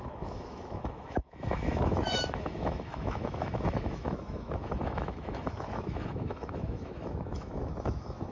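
Wind buffeting the microphone on an open-air skyscraper observation deck, a steady low rumble with faint voices in the background. A sharp click about one and a half seconds in is followed by a brief dropout.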